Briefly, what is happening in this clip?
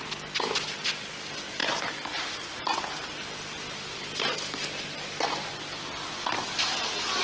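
Tennis ball struck back and forth with racquets in a rally on a clay court.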